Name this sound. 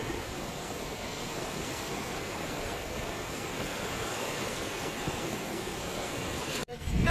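ocean waves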